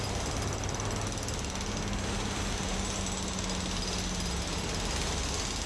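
EMD 16-645E two-stroke V16 diesel engine of a G26CU locomotive running steadily while the locomotive stands still, a loud, even engine clatter with a low hum.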